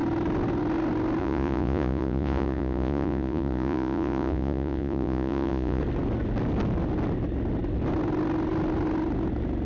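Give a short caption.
Honda NC700's parallel-twin engine running at a steady cruising speed, with rumble and rattle from the rough dirt track.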